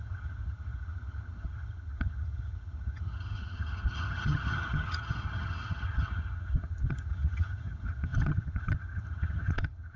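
Fast descent through off-piste snow: wind buffeting a body-worn microphone with a low rumble, a steady hiss of sliding on snow, and sharp thuds and clatters from bumps, most of them in the last few seconds.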